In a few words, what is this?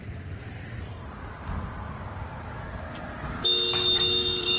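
vehicle horn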